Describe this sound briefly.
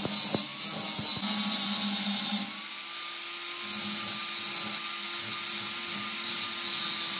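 Angle grinder with an abrasive disc grinding a steel hammer head: a high motor whine and grinding hiss that dip over and over as the disc is worked across the metal, the pitch sagging and recovering with the load.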